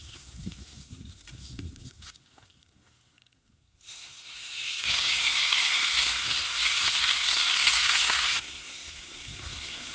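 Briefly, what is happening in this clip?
Meat frying on a hot steel griddle over a wood fire.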